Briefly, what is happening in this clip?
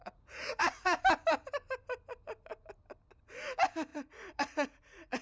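A person laughing hard in long runs of rapid 'ha-ha-ha', broken by short breaths.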